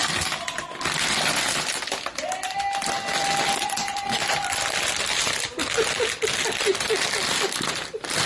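Plastic tortilla-chip bag crinkling and crackling as it is tugged and pulled open at the sealed top by hand.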